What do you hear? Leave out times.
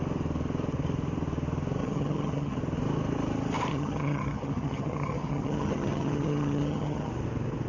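Yamaha WR250R single-cylinder four-stroke dual-sport motorcycle running at low speed on a rough trail, the engine note swelling and easing again and again with the throttle.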